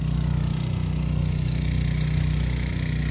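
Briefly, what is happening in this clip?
Vehicle engine idling steadily with a low, even rumble.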